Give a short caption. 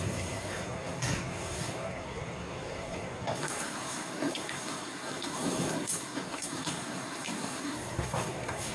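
A wooden spatula stirring coconut milk into a thick mutton curry in a stainless steel pan: soft wet stirring with scattered light knocks of the spatula against the pan.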